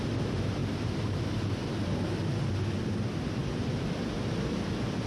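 Steady, even rushing noise with a low rumble underneath and no distinct events.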